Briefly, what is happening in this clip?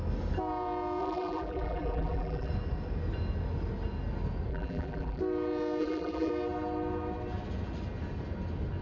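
Union Pacific freight train passing a grade crossing: the locomotive horn sounds long, long, short, long, the standard grade-crossing signal.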